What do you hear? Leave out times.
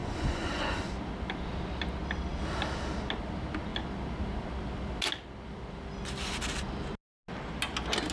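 Scattered light clicks and knocks.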